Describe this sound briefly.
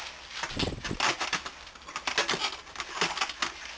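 Irregular clicks and rustles of wires and plastic connectors being handled inside an inverter air conditioner's control box.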